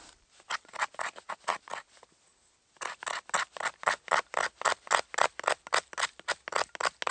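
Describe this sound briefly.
A knife blade shaving thin curls from split wood, repeated faint scraping strokes.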